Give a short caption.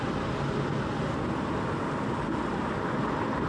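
Steady road traffic noise of passing cars and buses.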